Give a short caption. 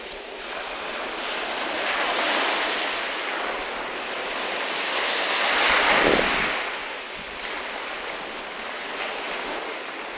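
Waves washing in.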